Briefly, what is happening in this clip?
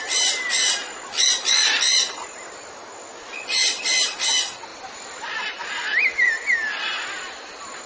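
Several wild birds calling.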